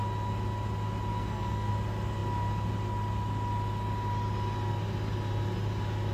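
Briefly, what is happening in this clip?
Mercedes-Benz MB-trac 1300's six-cylinder diesel engine running steadily under way, heard from inside the cab, with a steady high whine over the engine hum.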